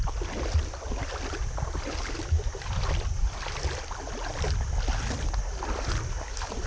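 River water sloshing and splashing in uneven strokes, about one to two a second.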